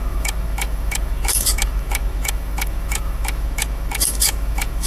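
Small scissors snipping through beard hair in quick, even strokes, about four a second, a few snips louder than the rest.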